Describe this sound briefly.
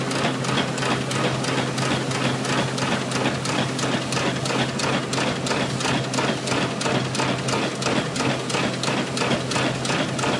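Burrell 7nhp single-crank compound steam traction engine running steadily under load, belt-driving a Marshall threshing machine: a fast, even mechanical beat over a steady hum.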